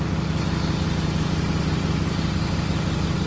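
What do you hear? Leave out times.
A bus's engine idling steadily with a low hum while it stands waiting.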